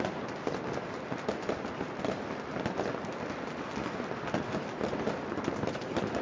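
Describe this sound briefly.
Firecrackers and aerial fireworks going off all over a city at once: a dense, continuous crackle of countless small bangs with no pause.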